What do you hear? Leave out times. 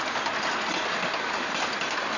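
Narrow-gauge passenger coaches rolling slowly past, their steel wheels making a dense, irregular run of sharp clicks and clanks over the rail joints.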